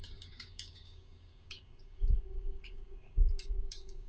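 Handheld gimbal grip and phone holder being handled and screwed together: scattered small clicks and ticks, with two dull thumps about two and three and a half seconds in.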